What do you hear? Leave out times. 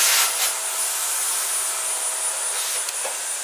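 Steady rushing noise of an electric household appliance's motor and airflow, with a thin high whine over it, running without a break.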